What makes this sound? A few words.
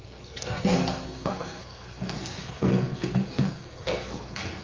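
water tap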